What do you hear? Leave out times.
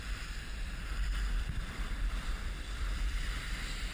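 Skis hissing and scraping over groomed snow, swelling several times as the skier turns, over a steady low rumble of wind on the microphone.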